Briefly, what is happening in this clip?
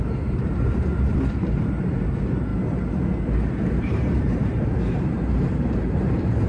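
MBTA Red Line subway car running through a tunnel after pulling out of a station, heard from inside the car: a loud, steady rumble of wheels on rail, with a faint high whine above it.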